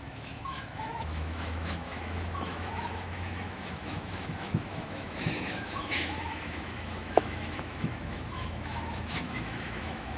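Rusty iron chair frame being scrubbed by hand with a small scrubber: a run of short, scratchy rubbing strokes, over a low steady hum, with one sharp click about seven seconds in.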